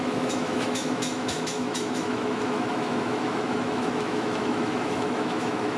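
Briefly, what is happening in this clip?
Steady mechanical hum of kitchen ventilation with a fixed low drone, under scattered clinks and clatter of utensils and dishes.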